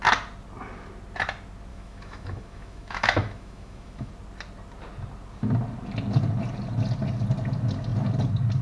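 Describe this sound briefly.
Kitchen scissors cutting the fins off a whole trout over a stainless-steel sink: a handful of separate sharp snips and clicks spread out.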